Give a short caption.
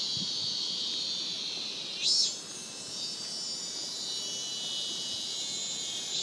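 High-pitched, steady insect chorus of crickets or cicadas.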